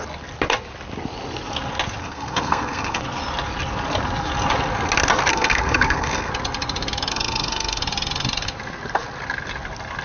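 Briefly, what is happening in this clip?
Road bike's freewheel ticking and clicking as the bike rolls.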